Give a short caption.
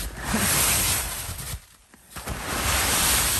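Wet snow sliding off the fabric of a Hilleberg Nammatj 2 GT tent as the wall is pushed from inside.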